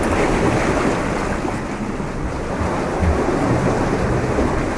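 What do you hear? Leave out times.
Small waves breaking and washing up a sandy beach in a steady wash of surf, with wind gusting on the microphone now and then.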